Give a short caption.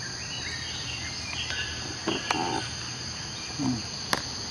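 Steady high-pitched drone of insects, with a few sharp clicks and short soft handling noises over it.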